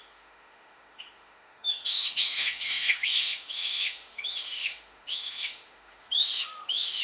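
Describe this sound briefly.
Japanese macaques screaming close up.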